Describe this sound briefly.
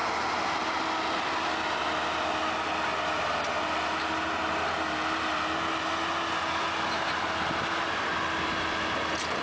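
Case 450CT compact track loader's diesel engine running steadily under load as the machine drives back and forth, its pitch wavering slightly.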